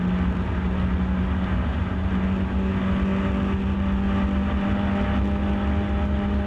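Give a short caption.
First-generation Mazda MX-5 race car's four-cylinder engine running hard on track, with road and wind noise. The engine note climbs slowly over a long stretch.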